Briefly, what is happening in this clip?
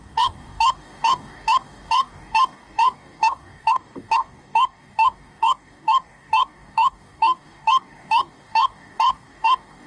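White-breasted waterhen calling.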